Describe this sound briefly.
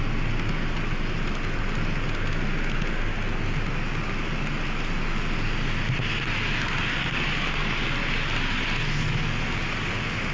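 N-scale model train running around the layout, heard from a camera riding on it: a steady whir with a low hum and a hissing rattle of wheels on rail.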